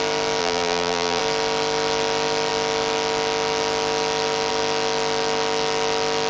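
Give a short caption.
Steady electrical buzz and hiss on the sound system: a strong mid-pitched hum with several fainter steady tones, unchanging throughout.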